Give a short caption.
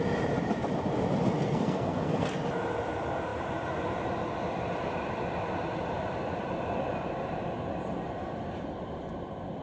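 A South Western Railway electric multiple unit passing.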